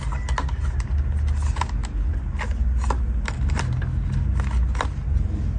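Fingers pushing a motor run capacitor and its wires down into a plastic electrical box: scattered light clicks and taps of plastic and wire, over a steady low hum.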